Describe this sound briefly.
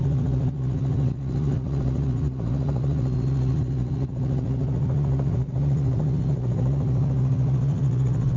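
Robinson R44 helicopter in flight heard from inside the cabin: a steady low drone of rotor and piston engine, with several steady pitches over constant noise and frequent brief dips in loudness.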